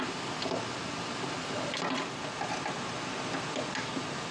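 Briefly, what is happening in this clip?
Irregular light metallic taps and clicks of hand work on the rusted sheet metal of a fender's wheel well, over a steady background hum.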